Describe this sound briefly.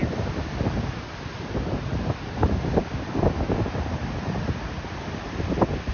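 Heavy ocean surf breaking and churning against a stone sea wall, with strong wind buffeting the microphone in gusts.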